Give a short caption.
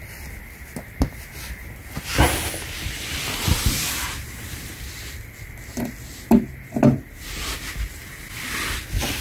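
Handling sounds of a 3.5 mm audio cable being plugged into jacks: scattered clicks and knocks, with rustling and a few brief hissing rubs.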